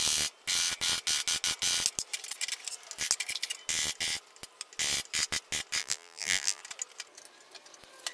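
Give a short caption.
Wood rasp and round file scraping a hardwood plane handle held in a vise.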